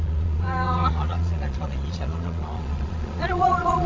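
Steady low engine and road drone heard inside the cab of a light truck on the move. The deepest part of the hum eases about one and a half seconds in.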